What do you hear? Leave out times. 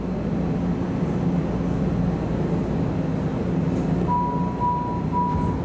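MARTA rapid-transit railcar heard from inside the car: a steady low rumble and motor hum of the running train.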